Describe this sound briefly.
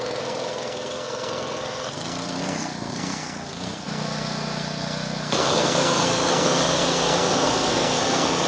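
Honda GCV170 single-cylinder engine of a DeWalt 3100 PSI gas pressure washer starting and running.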